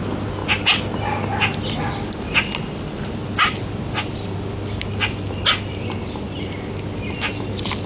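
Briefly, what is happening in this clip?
Common grackles at a plastic hanging seed feeder.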